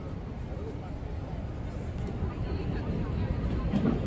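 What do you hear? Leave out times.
Busy city street ambience: passers-by talking in the background over a steady low rumble.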